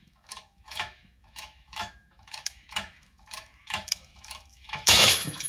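Ratchet tie-down strap being cranked: a run of sharp ratcheting clicks about twice a second. Near the end comes a loud sudden burst as the strap gives way.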